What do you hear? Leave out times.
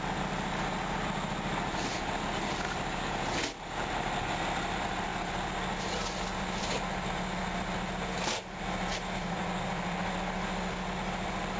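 Diesel engine of a 2008 Pierce Arrow XT fire pumper running at low speed, heard from inside the cab as a steady low hum.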